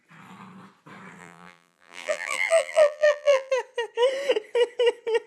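Puppy play-growling in quick pulses, about five a second, starting about two seconds in, as it spins chasing its own tail. Two short, softer rough sounds come before it.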